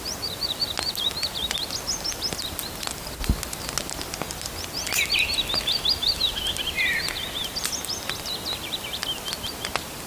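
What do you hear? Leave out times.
Songbirds singing in repeated trills and chirping phrases, over many sharp irregular clicks and snaps from a small wood fire crackling.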